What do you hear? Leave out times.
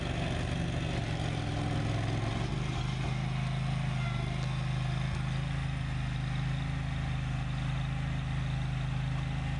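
Zero-turn riding mower engine running steadily while cutting long, month-old grass.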